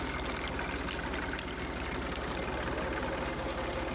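Engine-driven sugarcane crusher running steadily as cane stalks are fed between its geared iron rollers, with a continuous rapid low beat from the engine. A few sharp clicks about half a second to one and a half seconds in.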